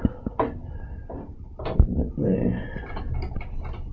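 Light clicks, then a sharp knock about two seconds in, from hands handling the mechanism of an old reel-to-reel tape recorder, with quiet talk under it. The deck is not running.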